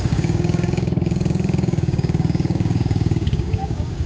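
A motorcycle engine idling close by, a steady, rapid low pulse that fades a little near the end.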